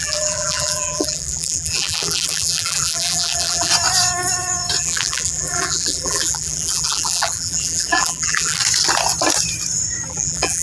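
Knife cutting and scraping at the meat and bone of a skinned cow head: a steady run of short taps and scrapes, with a couple of louder knocks near the end.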